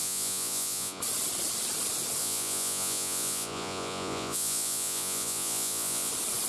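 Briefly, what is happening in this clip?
3M Performance HVLP spray gun spraying single-stage urethane paint: a steady hiss of air and atomised paint that breaks off briefly a few times between passes.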